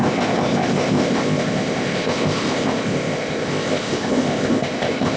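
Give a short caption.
A long rake of Freightliner Heavy Haul coal hopper wagons rolling past.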